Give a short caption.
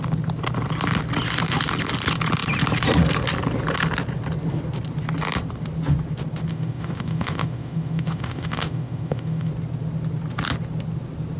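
Gerbils gnawing a crisp sugar-free wafer sheet.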